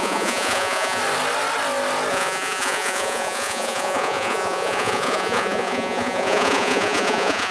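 Drag-racing cars' engines at full throttle as they launch and run down a drag strip. The loud engine note climbs in pitch and drops back several times as the cars accelerate and shift gears.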